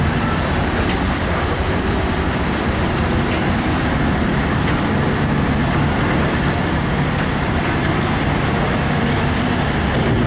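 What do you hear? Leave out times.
Diesel engines of hydraulic excavators running steadily under working load.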